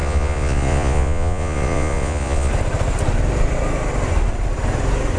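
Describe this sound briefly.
Wind and road noise from a moving Suzuki Skywave 400 big scooter, a steady low rumble with its engine under the wind.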